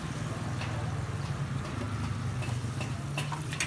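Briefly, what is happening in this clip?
Battered bananas deep-frying in a wok of hot oil with a steady sizzle.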